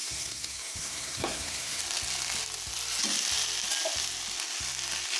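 Chicken pieces and an onion-and-ají aderezo sizzling steadily in a stainless steel frying pan. A few light knocks sound as tongs and a wooden spoon set the pieces down in the pan.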